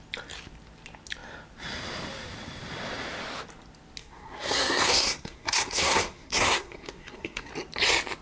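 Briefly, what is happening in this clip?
Close-miked eating of thick udon noodles.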